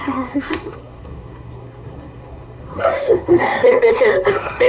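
Girls laughing and giggling, with a short lull, then bursting into sustained laughter about three seconds in.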